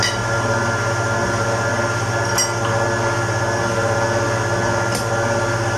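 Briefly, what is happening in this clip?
Stand mixer's electric motor running steadily, beating milk with yeast, oil, water and an egg in its steel bowl.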